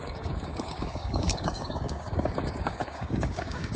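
Hoofbeats of a ridden horse on grass turf: a quick, uneven run of dull thuds.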